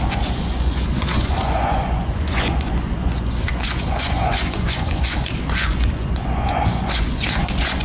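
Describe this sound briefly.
A deck of playing cards handled on a felt table: swept up from a spread, shuffled and dealt.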